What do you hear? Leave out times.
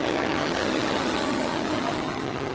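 Formation of four AMX jets passing overhead, their Rolls-Royce Spey turbofans making a loud, steady jet rush.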